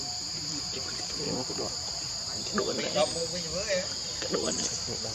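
A steady, high-pitched insect chorus drones without a break. Scattered short, lower-pitched sounds come and go from about a second in until near the end, loudest around the middle.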